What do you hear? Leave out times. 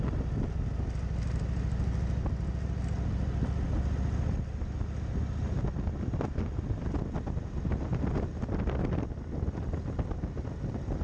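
Cruiser motorcycle under way on the road: a steady low engine note mixed with wind buffeting the microphone in frequent gusts.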